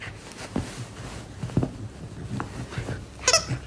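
A corgi chewing a plush squeaky chicken toy: soft rustling and small clicks, then one short, wavering squawk from the toy near the end as the dog bites down.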